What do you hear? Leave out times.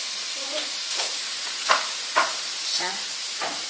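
Rice frying in a stainless steel pot with a steady sizzle, broken by a few sharp clicks and knocks.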